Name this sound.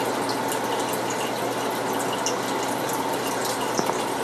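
aquarium water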